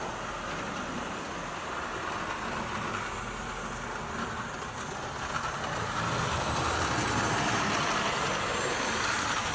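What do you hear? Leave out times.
Smoky Joe model steam locomotive running on its layout track with a string of coaches: a steady motor whirr and wheels rattling on the rails.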